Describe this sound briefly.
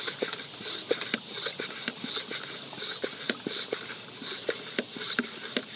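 Hand pump on a portable pump-up sink's water container being worked to build pressure, with irregular plastic clicks and knocks from the strokes. Insects chirp steadily in the background.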